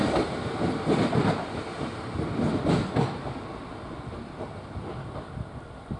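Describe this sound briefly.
Tsugaru-21 diesel railcar of the Tsugaru Railway passing close by: engine and wheels clacking over the rail joints.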